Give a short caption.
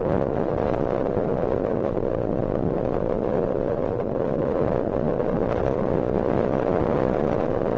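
Strong headwind buffeting the camera's microphone: a loud, steady rush of wind noise with no breaks.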